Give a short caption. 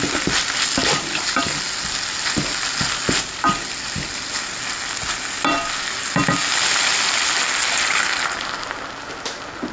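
Minced pork with chilli flakes sizzling in sesame oil in a small pan, scraped and stirred with a wooden spatula in quick clicks.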